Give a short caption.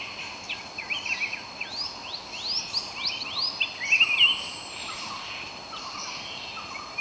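Wild birds singing.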